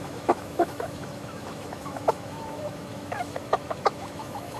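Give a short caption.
Young chickens, about eleven weeks old, clucking in short, sharp notes.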